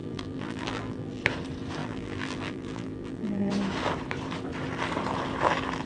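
Soft, intermittent rustling of hands pressing and rolling breadcrumbs onto a rolled chicken breast, with a sharp click about one and a half seconds in.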